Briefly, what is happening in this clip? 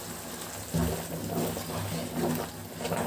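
A pot of sambar boiling on the stove, a low, steady bubbling.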